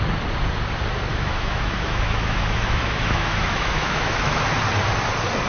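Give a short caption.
Car driving slowly on a wet dirt road: a low engine hum under a steady hiss of tyres on gravel and water.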